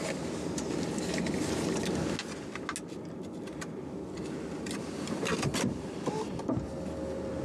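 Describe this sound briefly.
Tesla Model S electric car setting off and driving slowly.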